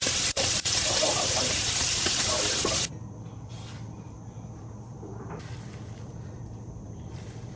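Egg-battered enoki mushroom pancakes sizzling in oil in a frying pan, the hiss broken by a few brief gaps, for about three and a half seconds; then it cuts off abruptly, leaving a faint low hum.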